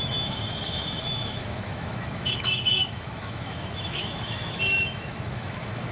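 Steady road traffic rumble from passing vehicles, with several short, high-pitched horn toots.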